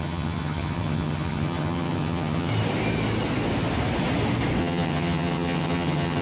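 Steady noise of surf and wind on a beach, swelling a little about halfway through.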